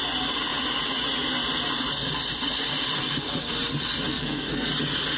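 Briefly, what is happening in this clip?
Container well cars of a freight stack train rolling past on the rails: a steady noise of steel wheels on track.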